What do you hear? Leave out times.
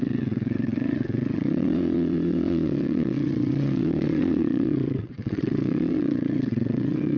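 Apollo RFZ 125cc pit bike's single-cylinder four-stroke engine pulling up a steep rocky climb, the revs rising and falling with the throttle.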